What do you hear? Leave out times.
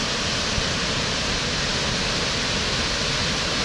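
Pencil Pine Falls: the waterfall's steady, loud rush of falling water.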